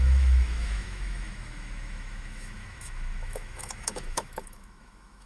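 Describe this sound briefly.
Car engine idling, heard from inside the cabin.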